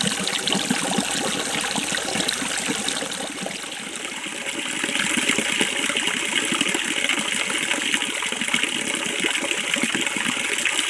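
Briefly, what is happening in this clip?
A small forest stream running with a steady rush of water.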